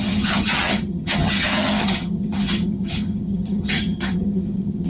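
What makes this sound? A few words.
handling noise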